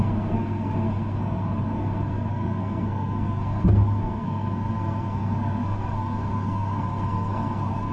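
Steady hum of a kitchen appliance, a low drone with a thin higher tone over it. A single sharp knock about four seconds in, a fork knocking on a china plate while working mushroom slices through flour.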